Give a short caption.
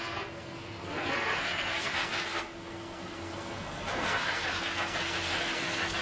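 Pet grooming dryer blowing air through its corrugated hose onto a wet kitten's fur: a steady rushing hiss over a constant motor hum.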